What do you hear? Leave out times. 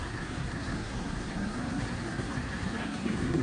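Outdoor city street ambience: a steady low rumble of traffic with people talking.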